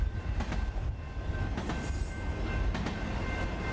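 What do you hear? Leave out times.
BNSF diesel freight locomotives and trains passing close at speed: a heavy, steady rumble of engines and rolling cars, with the clatter of wheels over rail joints. Thin steady high tones run under the rumble.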